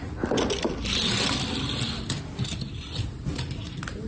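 Handling noise as small items are put away into a small box on a table: a sharp tap about half a second in and a lighter one just after, then about a second of rustling and scattered small clicks.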